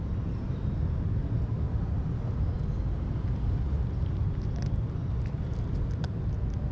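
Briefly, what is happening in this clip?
A steady low outdoor rumble.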